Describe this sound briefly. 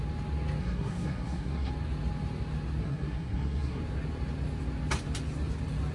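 Steady low roar of an Airbus A350 in flight, heard inside the cabin: engine and airflow noise during the climb after takeoff, with a faint steady hum.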